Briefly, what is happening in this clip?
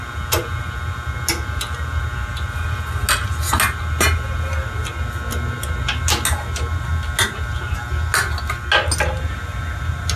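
Irregular metallic clicks and taps of hand tools on the governor arm and shaft of a Kohler K321 engine as the arm is refitted, over a steady low hum.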